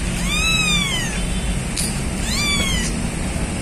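Young kitten mewing twice: thin, high-pitched calls that rise and then fall in pitch, the first about a second long and the second shorter.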